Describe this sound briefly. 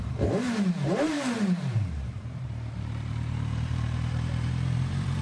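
Kawasaki Z1000's inline-four engine running through a newly fitted aftermarket exhaust: idling.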